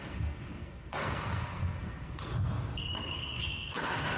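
Badminton rally: a shuttlecock struck by rackets four times, about a second and a half apart, each sharp crack echoing in a large hall. Between the hits come footsteps and short shoe squeaks on the wooden court.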